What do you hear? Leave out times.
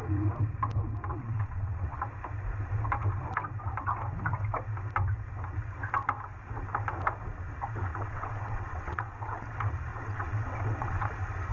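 Water heard from below the surface through a submerged camera: muffled, with a steady low rumble and many small clicks and crackles of moving water.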